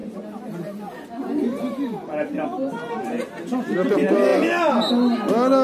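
Several voices calling out and talking over one another, growing louder about four seconds in.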